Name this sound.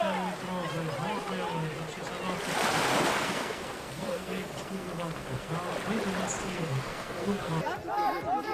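horn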